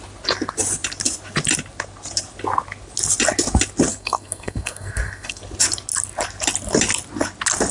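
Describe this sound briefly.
Close-up eating sounds of a person eating rice and curry with his hand: irregular chewing, smacking and soft crunching, mixed with fingers working food against a steel plate and bowls.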